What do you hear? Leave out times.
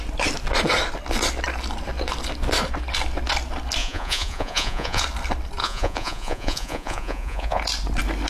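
Close-miked chewing of braised pork knuckle and rice.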